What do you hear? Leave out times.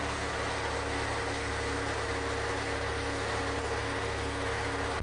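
Crane truck's engine running steadily to drive its Palfinger loader crane's hydraulics.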